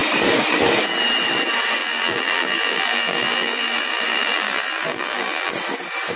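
Electric hand mixer running steadily, its twin beaters whisking egg whites in a stainless steel bowl, with a faint high whine in the middle. The whites are being beaten toward stiff peaks for meringue.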